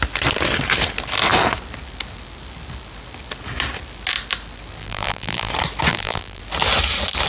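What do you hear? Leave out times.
Plastic snack bags of fried rice crackers crinkling and crackling as they are handled.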